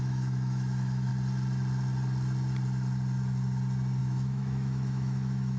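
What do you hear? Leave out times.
Engine of an 8060 rice combine harvester running steadily under working load as it harvests paddy, a constant low-pitched hum with overtones that barely changes.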